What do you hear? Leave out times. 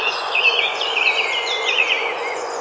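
Small songbirds singing in short, varied high phrases of chirps and falling notes, over a steady rushing background noise.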